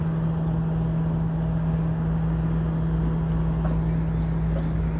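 Steady outdoor background at the beach dunes: a low, even hum with a faint, steady high tone above it and a few soft ticks, with no change throughout.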